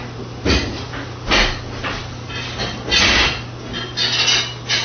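A few short knocks and scuffs, the loudest about three seconds in, over a faint steady low hum.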